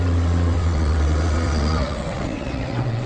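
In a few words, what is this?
garbage truck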